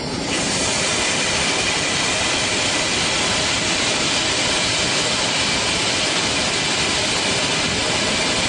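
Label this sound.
electric train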